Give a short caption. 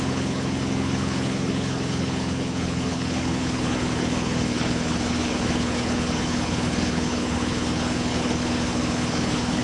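Beechcraft Bonanza H35's six-cylinder Continental O-470 engine and propeller droning steadily in the cockpit, a constant hum of several steady tones.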